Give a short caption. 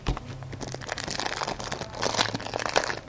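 Foil wrapper of a Yu-Gi-Oh! Shining Darkness booster pack being torn open and crinkled by hand.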